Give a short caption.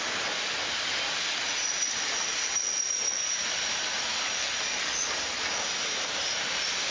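Freight hopper wagons rolling past on steel rails.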